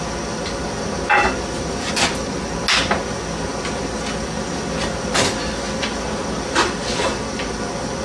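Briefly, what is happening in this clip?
Handling knocks on a wooden table as a 4-foot fluorescent tube and other gear are set down: scattered sharp clicks and knocks.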